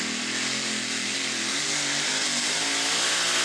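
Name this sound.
truck engine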